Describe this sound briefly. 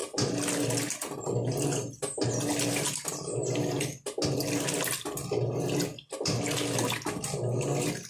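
Electrolux LM08 top-loading washing machine in its wash cycle.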